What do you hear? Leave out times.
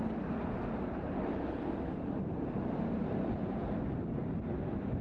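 Jet airliner's engines running at high power as it rolls down a rain-soaked runway: a loud, steady rushing noise with water spray thrown up behind the engines.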